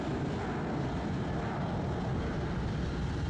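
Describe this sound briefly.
Jet engines of a Boeing 777 airliner running, a steady, loud roar as the plane rolls along the runway.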